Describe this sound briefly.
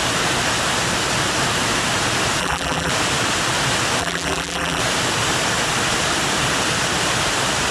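Small waterfall pouring over rocks: a steady, even rush of falling water with no change in level.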